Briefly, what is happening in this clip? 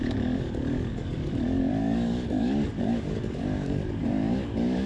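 Enduro dirt bike engine riding off-road, revving up and down constantly as the throttle is worked, with a steady noise of wind and rough trail underneath.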